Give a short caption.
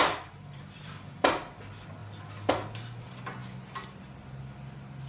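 Metal parts of an Anatol screen printing press knocking and clinking as they are handled during assembly.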